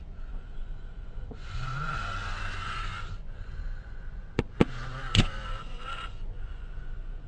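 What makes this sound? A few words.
snoring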